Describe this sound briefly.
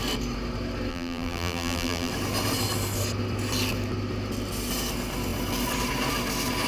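Band saw running, its blade cutting through a thick wooden block along a curved line, with a steady hum under the rasp of the blade in the wood.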